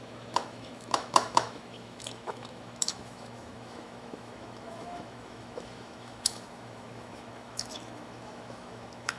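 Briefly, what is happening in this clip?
Close-up biting and chewing of a fried vegetable spring roll (lumpiang gulay): scattered short crunches and mouth clicks.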